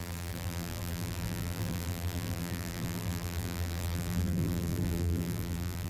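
Heavy rain pouring steadily, with a low rumble of thunder that swells about four seconds in.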